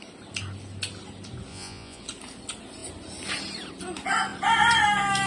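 A rooster crowing once, about two thirds of the way in: a short note, then one long, nearly level note that drops slightly as it ends. A few faint clicks come before it.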